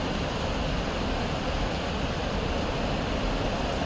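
Heavy rain and running floodwater: a loud, steady rushing hiss with no breaks.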